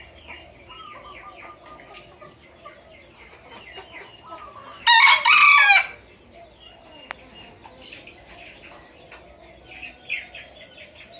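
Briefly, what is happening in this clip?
A bekisar bantam rooster, a green junglefowl crossed with a bantam Phoenix, crowing.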